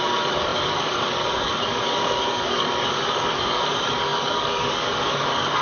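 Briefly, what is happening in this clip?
Sound-equipped HO scale diesel locomotives running, the LokSound decoder's diesel engine sound playing through the model's small speaker.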